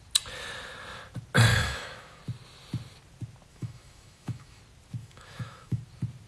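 A man sighs with a breathy exhale close to the phone's microphone about one and a half seconds in, then soft low taps about three a second from his hand on the phone.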